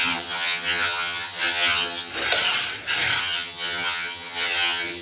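Metal spoon stirring milk and flan powder in a steel saucepan, scraping against the pan in an uneven rhythm, with a few light clinks.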